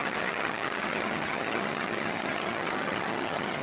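Crowd applause: a steady patter of clapping with a few sharper claps standing out.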